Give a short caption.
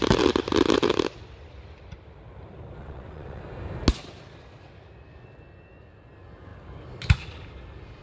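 Fireworks.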